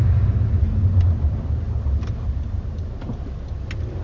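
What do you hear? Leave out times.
Steady low rumble of a car on the move, heard from inside the cabin, with a few faint ticks.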